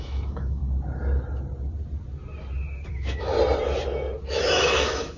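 A man breathing hard into the phone's microphone: two long, loud breaths about three and four and a half seconds in, over a low steady hum.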